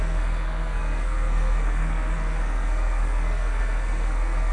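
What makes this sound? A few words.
engine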